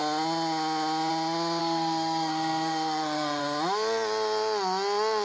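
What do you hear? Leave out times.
Maruyama 5100S 50 cc two-stroke chainsaw with a modified muffler cutting through Turkey oak logs, its engine note wavering as it loads and recovers in the cut.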